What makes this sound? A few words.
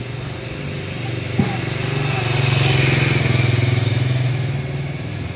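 vehicle engine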